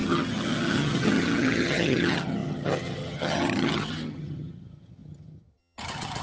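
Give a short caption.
Dirt bike engines revving up and down as riders ride a motocross track, in three short clips that cut off abruptly one into the next. The first clip has clear rises and falls in engine pitch; the last is a rougher, steadier running sound.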